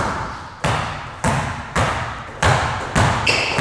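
A basketball dribbled hard on an indoor court floor: about six bounces a little over half a second apart, each echoing in the gym. Near the end a sneaker squeaks on the floor.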